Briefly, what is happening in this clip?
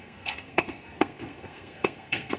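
Heavy butcher's cleaver chopping beef on a wooden stump chopping block: a run of sharp, irregular knocks as the blade strikes through the meat into the wood, sometimes two or three in quick succession.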